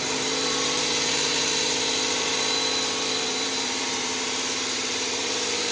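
Bosch diesel injection-pump test bench running, its drive spinning a tractor's fuel injection pump mounted on it for calibration: a steady mechanical hum with constant tones and no change in speed.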